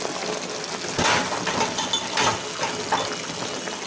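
Shahi tukda mixture of bread, sugar syrup, milk and khoya cooking in a pan with a faint steady sizzle. A sharp click comes about a second in, then a few lighter clicks.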